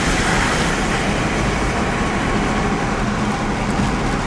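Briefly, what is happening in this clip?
Steady road and engine noise inside a car driving on wet pavement in heavy rain, with rain hitting the windshield.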